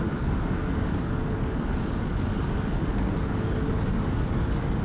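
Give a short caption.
Steady low rumble and hum of a standing electric train idling at the platform, with a thin high-pitched whine held throughout.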